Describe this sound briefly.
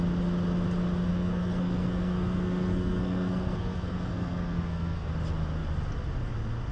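BMW E36 323i's 2.5-litre straight-six with a stainless steel exhaust, heard from inside the cabin, pulling at steady high revs under load on track, with road and wind noise underneath.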